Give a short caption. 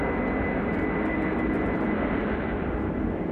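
Jet engines of a heavy cargo airliner running at high power.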